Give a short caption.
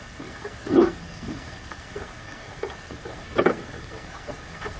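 Small waves lapping and slapping against the boat's hull in quick, irregular splashes.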